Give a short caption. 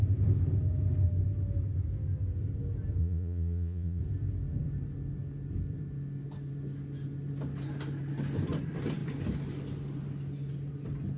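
Interior of a city public transport vehicle.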